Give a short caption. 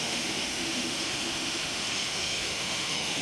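The two small geared DC drive motors of a tracked robot chassis run with a steady high whine and hiss while it drives.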